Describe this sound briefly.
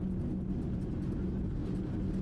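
Cabin noise of an ANA Boeing 787 with Rolls-Royce Trent 1000 engines at takeoff power during the night takeoff run and climb-out. A steady, loud, deep rumble of engines and rushing air heard inside the cabin.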